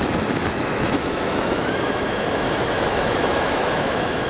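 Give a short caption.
TechOne Mercury RC plane's electric motor and propeller, heard through its onboard camera: a steady whine that steps up and down in pitch a few times as the throttle changes, over loud wind rush.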